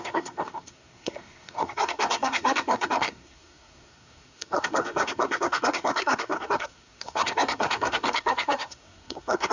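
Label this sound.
scratchcard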